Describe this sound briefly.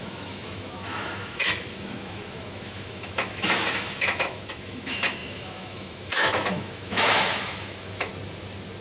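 Metal tools clinking and tapping on the steel drive parts of a moving walkway during work on its handrail drive chain.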